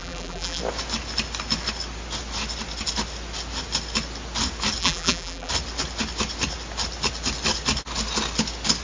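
Coarse, gravelly potting soil being poked with a thin metal rod and worked in around a spider plant's roots: a dense run of irregular gritty clicks and scratches that starts about half a second in.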